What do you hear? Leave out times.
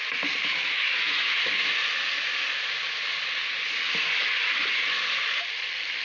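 Cauliflower and potato pieces sizzling in hot oil in a metal pot, a steady frying hiss of dry-frying (bhuna) before water is added.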